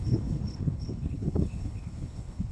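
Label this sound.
wind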